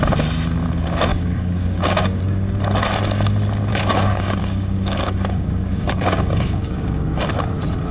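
An engine idling steadily with a low hum, with irregular knocks and scrapes over it every second or so.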